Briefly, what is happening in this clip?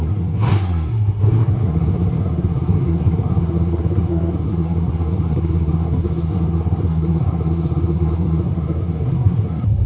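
Freshly swapped engine in a Chevrolet C10 pickup idling while it is tuned from a laptop.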